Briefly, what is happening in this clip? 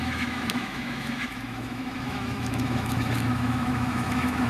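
Ambient drone soundtrack.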